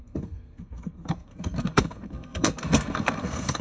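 Hard plastic Ridgid tool box being handled: a quick run of clicks, knocks and rattles, busiest in the second half.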